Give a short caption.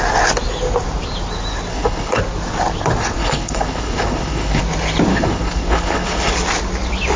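Scattered small clicks and taps of gloved fingers handling the plastic brake fluid reservoir and its filler strainer.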